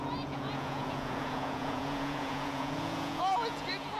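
Can-Am side-by-side UTV engines running hard and steady while spinning their tyres in snow, two machines tethered by a tow strap doing a burnout donut. The engine note rises a little near the end, and excited shouts come in over it.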